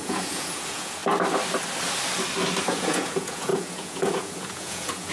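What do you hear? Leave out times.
Steel split ring and chainsaw chain being handled on a wooden table.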